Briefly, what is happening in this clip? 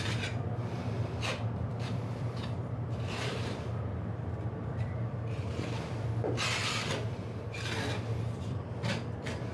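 Metal putty knife scraping across a plasterboard ceiling joint where the paper tape has lifted, in irregular repeated strokes.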